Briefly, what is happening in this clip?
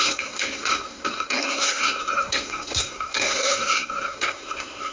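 A steel spoon scrapes and clinks against the inside of an aluminium pressure cooker as fried soya chunks are stirred, the metal ringing with each stroke.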